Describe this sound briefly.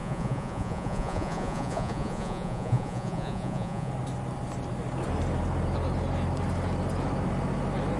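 Onboard running sound of a 1996 Hino Blue Ribbon KC-RU1JJCA route bus, its diesel engine droning steadily under way.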